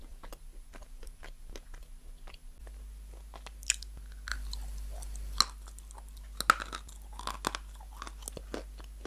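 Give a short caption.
Close-miked eating of a crunchy cream-dipped dessert.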